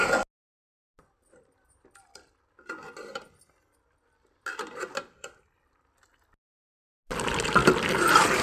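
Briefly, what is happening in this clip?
A metal spoon stirring a thick beef curry in an aluminium pot, clinking against the pot amid wet sloshing of the sauce.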